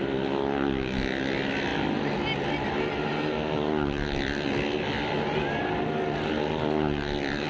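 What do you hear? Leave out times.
Motorcycles and small car engines revving hard as they circle the vertical wooden wall of a well-of-death drum, their pitch rising and falling over and over in overlapping waves.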